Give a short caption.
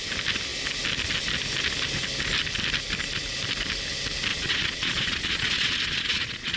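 Steady wind rush over the microphone of a moving motorcycle, with engine and road rumble underneath.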